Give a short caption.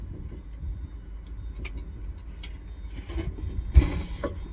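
Clicks and knocks of a street-lamp housing being swung shut and clipped closed by hand.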